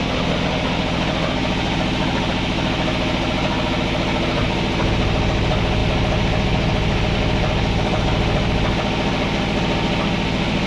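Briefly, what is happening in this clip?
An engine running steadily at an even speed, with no change in pitch or loudness.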